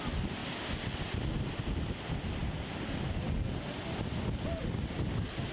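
Breaking sea surf washing in continuously, with heavy wind buffeting the microphone.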